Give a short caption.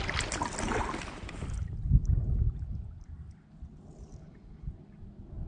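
Kayak paddling.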